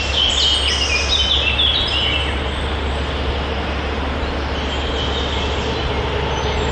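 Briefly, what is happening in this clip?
Steady outdoor noise with a constant low rumble.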